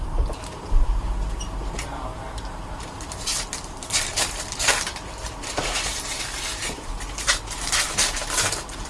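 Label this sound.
card pack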